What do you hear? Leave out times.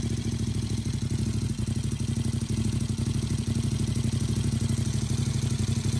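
Aprilia Caponord 1200's 90-degree V-twin idling through a Yoshimura R77 carbon slip-on muffler, steady and low.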